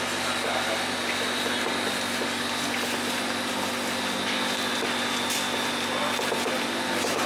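Electric meat grinder's motor running with a steady hum. In the second half come a few soft slaps and squelches of hands kneading ground meat in an aluminium basin.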